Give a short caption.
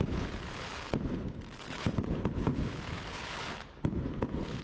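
Aerial fireworks display.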